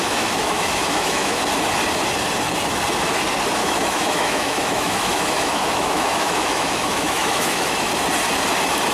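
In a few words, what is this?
train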